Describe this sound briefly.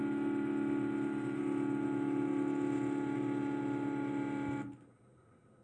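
Stepper motors of a 3D-printed robot arm, run by DRV8825 stepper drivers, whining steadily at a constant pitch as the joints move.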